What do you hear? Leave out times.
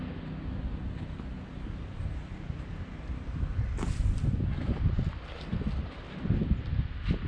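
Outdoor walking ambience: irregular low thumps of footsteps and handling on a body-worn camera over a steady low mechanical hum, with light wind on the microphone.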